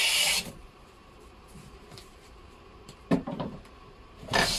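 Hand plane cutting shavings along the edge of a beech cabinet door, trimming it to a pencil line where the door fits too tightly. One stroke ends about half a second in, a single knock comes a little after three seconds, and another stroke starts near the end.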